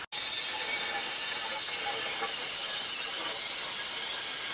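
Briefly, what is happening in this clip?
Angle grinder with a thin cut-off disc cutting through steel plate.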